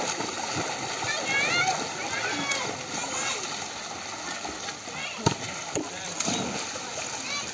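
Pool water splashing from a swimmer's front-crawl strokes, under steady chatter and shouts from people around the pool. Two sharp clicks stand out around the middle.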